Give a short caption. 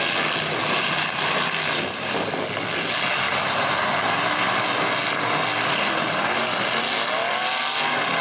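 Several demolition-derby pickup truck engines running and revving together in a loud, steady din, their pitches rising and falling as the trucks accelerate and back off.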